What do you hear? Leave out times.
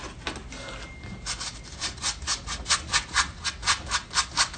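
Bristle paintbrush scrubbing paint onto a stretched canvas. A few scattered strokes come first.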